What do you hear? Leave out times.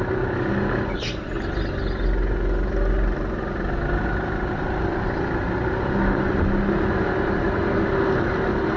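Single-cylinder 200cc Honda four-stroke engine of a Sodi GT5R rental kart running under the driver on a lap, its pitch rising and falling with throttle through the corners.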